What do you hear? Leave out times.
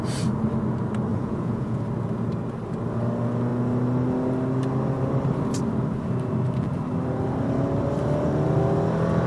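Turbocharged 1.8 TSI four-cylinder of a tuned Skoda Octavia heard from inside the cabin while driving, over road noise. The engine note climbs and drops back several times as the car accelerates and changes gear.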